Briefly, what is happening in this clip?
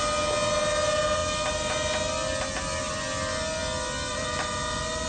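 Small quadcopter drone's propellers whining steadily, several tones drifting slightly in pitch as it flies.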